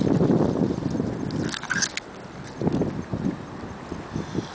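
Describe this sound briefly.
Wind gusting on the microphone in uneven surges.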